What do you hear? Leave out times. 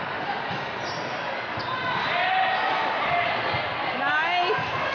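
Din of a large indoor volleyball hall: a volleyball being struck and bouncing on the court, shoes squeaking on the sport floor, and players and spectators calling out, all echoing. Short high tones cut through a few times.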